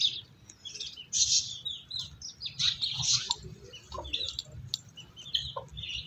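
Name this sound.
chicken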